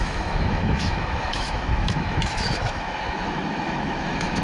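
Metal utensil clicking and scraping against a metal camp cooking pot while stirring or eating fish and baked beans, several sharp clicks over a steady rushing background noise with a low rumble.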